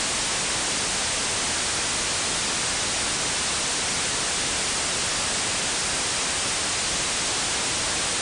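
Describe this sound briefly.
Loud, steady static hiss that does not change, with no court sounds standing out through it.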